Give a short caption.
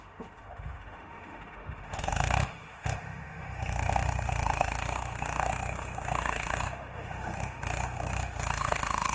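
Mahindra tractor's diesel engine working under load as it pulls a loaded trolley over rough ground, rising and falling in surges.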